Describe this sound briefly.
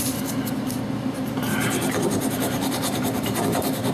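Hand sanding block rubbed quickly back and forth on the corner of a small wood strip, beveling off the sharp edge. It makes a steady scratchy rasp.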